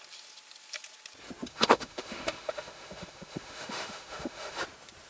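Dressmaking shears snipping through a wool coat's seam allowance, with the cloth rustling as it is handled. Scattered sharp clicks, the loudest cluster about one and a half seconds in.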